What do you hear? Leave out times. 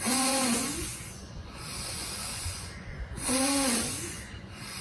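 A woman breathing in time with a fist-squeezing hand exercise.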